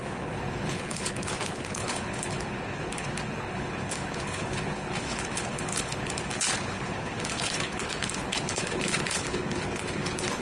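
Light rustling and scattered small clicks and taps of a plastic sleeve and paper sheets being handled on a wooden tabletop.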